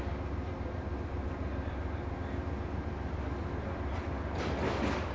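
Amtrak passenger train's cars rolling past, a steady rumble of wheels on rail, with a brief louder rush about four and a half seconds in.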